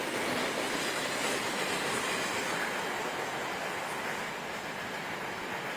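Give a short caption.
Freight train cars rolling past close by: a steady, loud rush and rattle of steel wheels on the rails.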